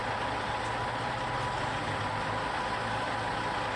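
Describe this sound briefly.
Logging truck's diesel engine running steadily under way.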